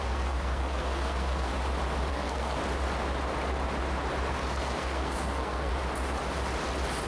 蛤板灣, Hsiao Liouciou Island - At the beach
Sound of the waves, At the beach
Zoom H2n MS+XY
Pingtung County, Taiwan, 1 November